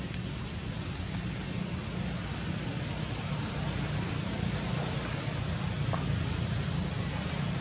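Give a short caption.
Steady outdoor ambience: a continuous high-pitched insect drone over a low rumble, with a few faint ticks.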